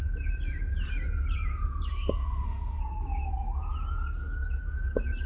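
An emergency-vehicle siren wailing, its pitch gliding slowly up and down over a steady low rumble.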